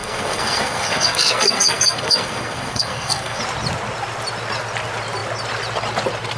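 Water birds calling: a quick run of five or six short, high calls about a second in, then a few more shortly after, over steady outdoor background noise.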